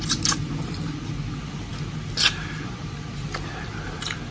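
Mouth sounds of someone eating pancit canton noodles: a handful of short wet slurps and smacks, the longest and loudest about halfway through, over a steady low background rumble.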